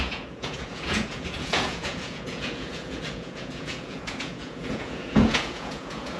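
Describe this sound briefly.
Clicks, ticks and a few knocks from a road bike's rear wheel being worked out of the frame on a workstand.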